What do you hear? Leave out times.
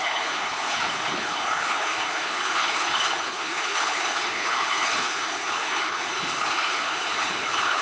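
The two Pratt & Whitney Canada PW127-series turboprop engines of an ATR 72-600 running steadily at low power with both propellers turning: a continuous turbine whine over propeller hum.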